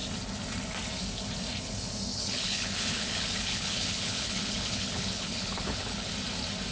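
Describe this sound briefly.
Beef steak sizzling steadily as it fries in foaming fat in a cast-iron skillet.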